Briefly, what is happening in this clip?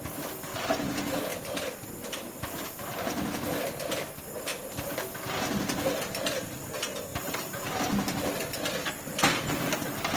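Automatic cherry-tomato packing line running.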